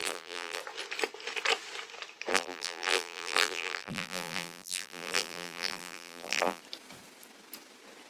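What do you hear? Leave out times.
Close-miked eating of soft, sugar-dusted cream-filled donuts: bites, wet chewing and smacking of whipped cream and dough, with light rustling from handling the pastry.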